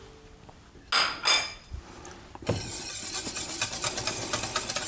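Metal balloon whisk beating thick béarnaise sauce in a stainless steel saucepan: a couple of metallic clinks a little after a second in, then a fast, steady scraping swish from about halfway through.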